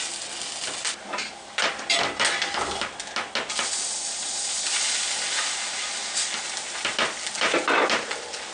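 A duck egg sizzling in a cast iron skillet, with a metal spatula scraping and clicking against the pan as it presses the egg to break the yolk.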